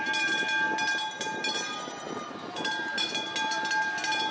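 A spectator's horn blown in two long steady blasts, the first breaking off about two seconds in and the second starting about a second later, over fast clicking and clattering as skiers pole past.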